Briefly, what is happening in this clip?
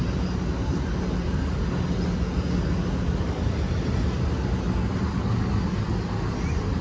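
Steady low rumble of outdoor background noise, unbroken and even throughout.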